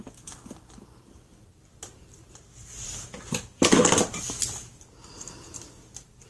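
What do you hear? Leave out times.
Foil wrapper of a Kinder Surprise chocolate egg crinkling and clicking as a toddler's fingers handle and pick at it, in irregular short bursts.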